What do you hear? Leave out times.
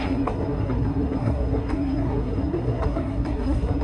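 Passenger train rolling along, wheels clicking over rail joints over a steady rumble, with the steady drone of an ex-Army Baldwin RS-4-TC switcher's 500-horsepower diesel working hard under load as it hauls the eight-car train.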